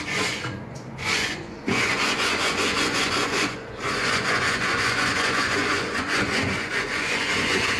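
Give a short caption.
Steel wool scourer scrubbing the inside of a countertop oven in rapid back-and-forth strokes, with a few short pauses.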